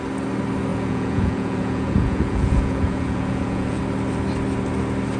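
A steady mechanical hum from a running motor, with an even hiss underneath.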